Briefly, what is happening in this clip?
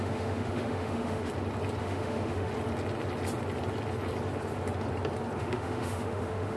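Chicken and vegetable curry cooking in a wok in freshly added coconut milk, stirred with a wooden spatula that scrapes and taps the pan now and then, over a steady hum.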